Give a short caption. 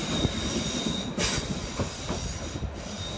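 Class 444 electric multiple unit moving along the curved platform, its wheels squealing with a high steady tone and its wheels knocking irregularly over the rail joints.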